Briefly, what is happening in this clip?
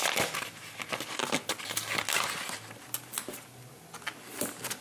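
Paper sticker sheets rustling and crinkling as stickers are peeled off their backing and pressed onto a notebook page: irregular scrapes and taps.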